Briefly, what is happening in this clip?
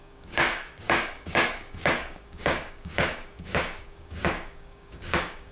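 Large kitchen knife slicing a peeled zucchini rampicante neck into rounds, each cut ending in a knock on the cutting board.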